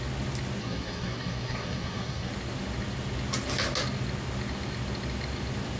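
Steady electric motor hum from an industrial sewing machine running idle, with a quick cluster of three sharp clicks about three and a half seconds in.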